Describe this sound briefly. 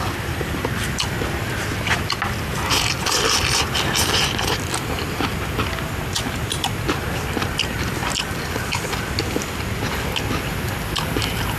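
Close eating sounds: crisp bites and chewing of fried chicken wings and salad.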